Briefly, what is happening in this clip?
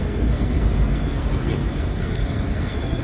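Road traffic passing close by.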